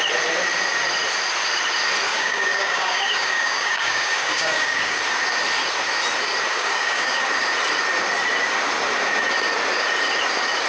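Night insects calling in chorus: a steady high-pitched buzz with short repeated chirps over it and a soft hiss, and a couple of faint clicks about three and a half and four and a half seconds in.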